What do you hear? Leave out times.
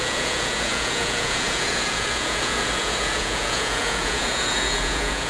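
Steady, even rushing noise with no distinct events standing out.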